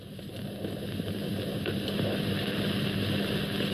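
Worn 1960s film soundtrack played over a video call: a steady hiss with a low hum, slowly growing louder, with one faint click about two seconds in.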